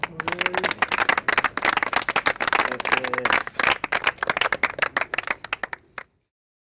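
A small group of people clapping their hands in applause, with a couple of short voices calling out among the claps. The clapping fades out about five and a half seconds in and is followed by silence.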